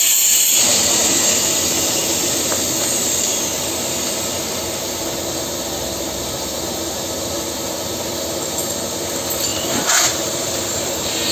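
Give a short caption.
TIG welding on a steel pipe joint, the arc hissing.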